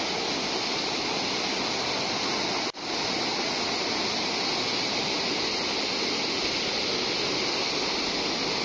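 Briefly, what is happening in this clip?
Waterfall cascading down rock faces: a steady, dense rushing of falling water.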